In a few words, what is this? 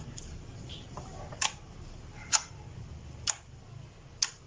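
slime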